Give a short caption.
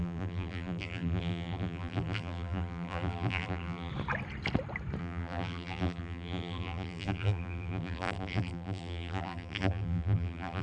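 Shallow seawater sloshing and splashing, with many small irregular clicks and knocks over a steady low rumble.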